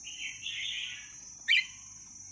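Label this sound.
bulbul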